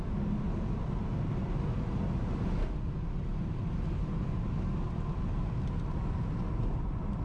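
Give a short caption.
2009 BMW 335i's twin-turbo 3.0-litre straight-six running through a straight-piped exhaust while driving.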